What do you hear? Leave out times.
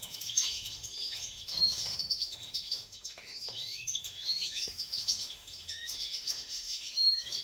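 Many caged canaries and finches chirping and singing at once, a dense overlapping chorus of short calls and rapid trills with no pause.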